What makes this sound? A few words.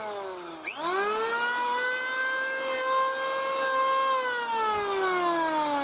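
hand planer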